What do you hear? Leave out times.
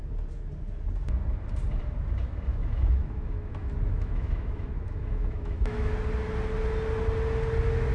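Driving noise inside the unlined, uninsulated bare-metal cargo area of a 2020 Mercedes-Benz Sprinter 3500 van: a low rumble of engine and tyres at street speed with a few rattles and clicks.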